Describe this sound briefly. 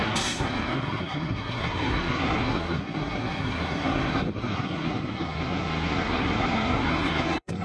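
Cummins 8.3 L six-cylinder diesel of a Kenworth T300 rollback running steadily with the PTO driving the Jerr Dan bed's hydraulics while the tilted bed is lowered level and drawn forward, with a steady whine over the engine.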